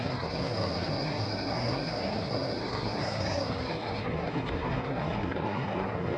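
Car driving, with steady road and engine noise. Over it runs a high, steady insect chorus that stops suddenly about three and a half seconds in.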